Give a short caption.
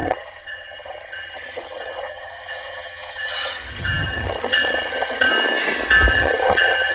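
BNSF freight locomotive's air horn sounding a chord in four blasts.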